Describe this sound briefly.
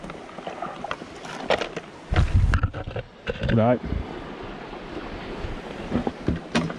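Steady rush of a nearby creek.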